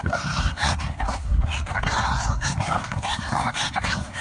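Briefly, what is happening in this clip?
Boston terrier worrying a basketball with its mouth and paws: short dog noises over many small, irregular knocks and scrapes against the ball.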